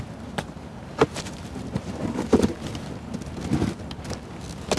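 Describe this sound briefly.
Irregular crunches and cracks of footsteps and movement on a dry forest floor of leaves and twigs.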